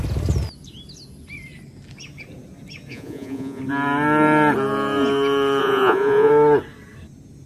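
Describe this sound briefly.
A cow mooing.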